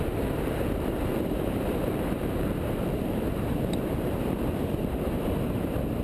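Motorcycle riding along a gravel road, picked up by a helmet-mounted camera as a steady rumble of engine and wind noise.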